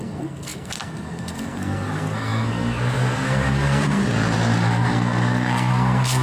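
A motor vehicle's engine passing close by, its steady hum swelling to its loudest about halfway through and then fading. A few sharp clicks sound over it.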